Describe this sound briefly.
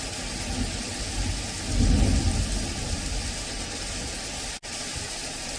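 Steady hiss of rain falling on a street.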